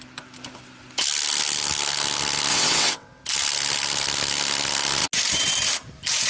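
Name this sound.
power tool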